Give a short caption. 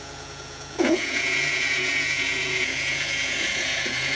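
Hanpose 775 brushed DC motor running unloaded, a steady whine.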